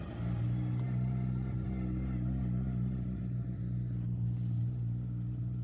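Lada rally car's engine running steadily without revving, a close, even engine note as the car rolls slowly past.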